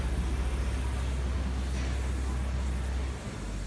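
Steady factory machinery noise from an automated assembly cell: an even din with a strong low hum, the hum briefly dropping away a little after three seconds in.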